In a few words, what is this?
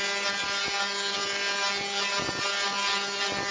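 Tesla coil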